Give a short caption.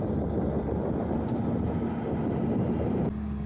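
Long-reach excavator's diesel engine running under load as the boom and bucket scrape and level soil.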